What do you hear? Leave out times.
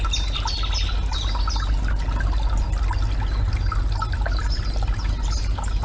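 A small forest creek trickling, with songbirds chirping and singing over it and a low steady rumble underneath.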